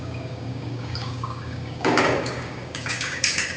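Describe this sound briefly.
A few faint clicks.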